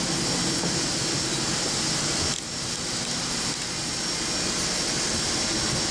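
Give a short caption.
Steady whine and rush of jet-type ground noise beside a parked Boeing 787-8 on the apron, with a high whining tone throughout.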